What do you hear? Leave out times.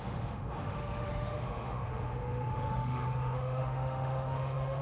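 Car exhaust fitted with a Varex valved exhaust, running loud with a deep drone, heard from inside a following car.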